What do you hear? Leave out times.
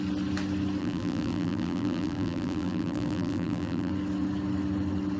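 Spring rolls deep-frying in a pot of hot oil.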